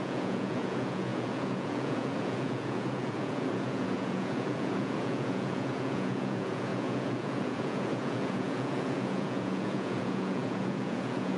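R142 subway train standing in the station with its doors open, giving off a steady low hum under an even hiss of noise.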